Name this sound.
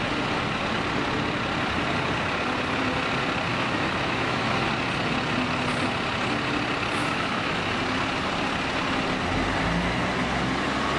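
fire engine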